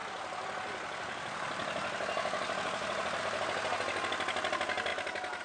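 Zetor 25 tractor's two-cylinder diesel engine running hard as the tractor drives close past, its even firing pulses growing louder from about two seconds in.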